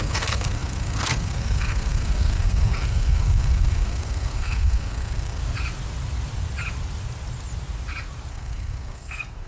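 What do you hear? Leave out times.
Rustling and handling noise with scattered clicks and a low rumble.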